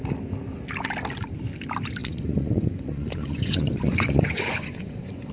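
Shallow water among shoreline rocks sloshing and trickling as a hand searches the pools for sea snails, over a low steady rumble with scattered small clicks.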